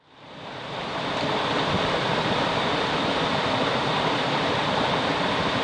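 Small mountain stream rushing steadily over rocks, fading in over about the first second.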